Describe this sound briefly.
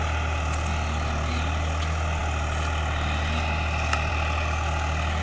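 New Holland 55 HP tractor's diesel engine running steadily while it pulls a ridging implement through a cane field.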